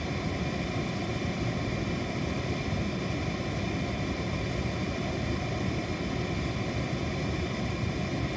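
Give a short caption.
Air conditioner running steadily: an even rushing noise of the fan and airflow, with faint steady high tones over it.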